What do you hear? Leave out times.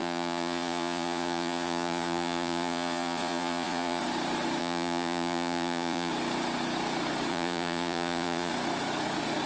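Portable bandsaw mill's small gasoline engine running at speed while its band blade saws through a log, a loud steady drone with the hiss of the cut.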